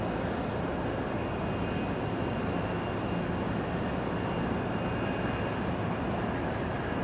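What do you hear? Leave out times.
Steady roar of a British Airways Boeing 777's jet engines as the airliner rolls out and taxis after landing.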